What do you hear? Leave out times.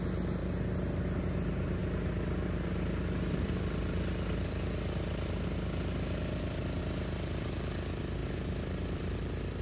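Cub Cadet 760 ES 33-inch walk-behind wide-area mower running steadily while cutting grass.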